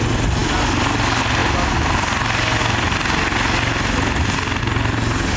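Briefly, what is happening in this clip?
Hawker Sea Fury's Bristol Centaurus radial piston engine running at low taxiing power: a loud, steady drone with a rapid low pulse, holding even throughout.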